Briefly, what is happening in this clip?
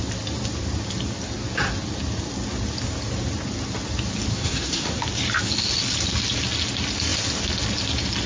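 Sweet potato fries frying in hot avocado oil in a skillet.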